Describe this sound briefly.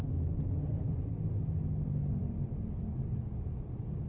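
Car driving on a city road: steady low engine and tyre rumble.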